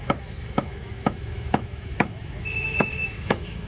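Heavy cleaver chopping fish on a thick round wooden chopping block: sharp, evenly paced strikes, about two a second.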